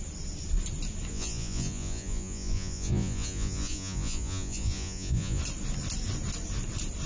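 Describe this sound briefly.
Wooden rolling pin rolling out a small round of dough on a round wooden board (chakla).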